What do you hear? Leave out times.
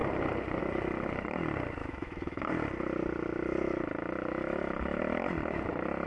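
Yamaha YFZ 450 quad's single-cylinder four-stroke engine running under changing throttle while riding a rough trail, with clatter and a few sharp knocks from the machine over rocks and bumps.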